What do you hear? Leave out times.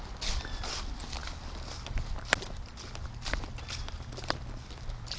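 Handling noise from a hand-held phone: irregular clicks and knocks over a low rumble as the phone is moved about.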